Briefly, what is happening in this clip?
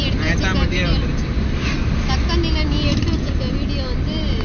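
Steady low rumble of a car driving on an asphalt road, heard from inside the cabin, with people's voices talking over it.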